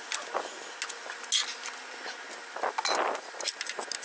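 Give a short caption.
Metal work on the camshaft nose of a Ford 4.9 L inline-six: a grinder tool cutting away the metal collet left from the broken fiber cam timing gear.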